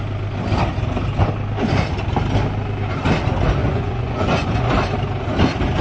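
John Deere 5045D tractor's three-cylinder diesel engine running steadily at low speed as it pulls slowly away, with irregular knocks and clatters over the engine.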